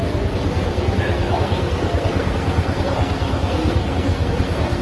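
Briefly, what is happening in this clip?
Outdoor street background: a steady low rumble with faint voices in the distance.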